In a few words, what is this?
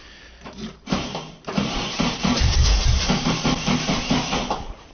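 engine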